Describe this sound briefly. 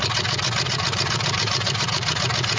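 Chevy V8 mud truck engine with open headers, revved up and down several times.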